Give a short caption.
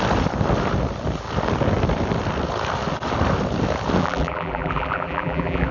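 Mi-8-type transport helicopter's turbines and rotors running loud as it lifts off and passes overhead, with steady rotor chop and heavy rotor-wash wind buffeting the microphone.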